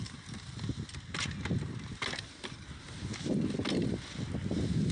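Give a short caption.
Handling noise from a phone camera being carried outdoors: irregular clicks and knocks throughout.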